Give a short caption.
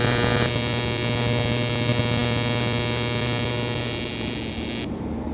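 AC TIG welding arc on aluminum at about 140 amps, a steady electric buzz.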